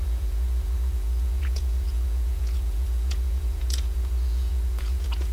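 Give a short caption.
Steady low hum.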